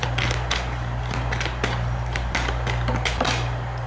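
A tarot deck being shuffled by hand, the cards giving irregular sharp clicks and flicks, over a steady low hum.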